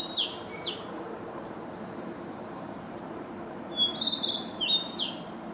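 Male Narcissus flycatcher singing: two short phrases of quick, clear notes, one right at the start and another about three and a half seconds in.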